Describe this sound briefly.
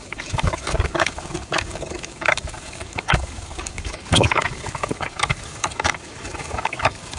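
Scattered clicks, taps and light knocks of a Milwaukee M12 radio charger's plastic housing being unscrewed and taken apart by hand, with small screws set down as they come out.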